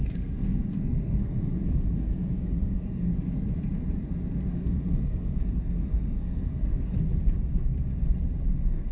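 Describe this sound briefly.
Car driving along a road: a steady low rumble of engine and tyres.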